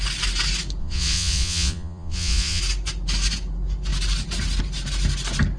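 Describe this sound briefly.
A folded paper towel rubbing back and forth over willow charcoal on sketchbook paper, blending the tone. It makes a dry scrubbing noise in repeated strokes with brief pauses between them, over a faint steady low hum.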